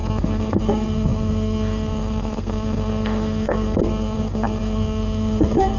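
Steady hum with scattered light knocks of hands and toys against a plastic toy tub; two sharper knocks come about four seconds in.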